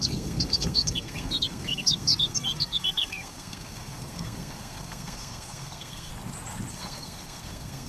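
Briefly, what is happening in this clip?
Steady rain with two long rolls of thunder.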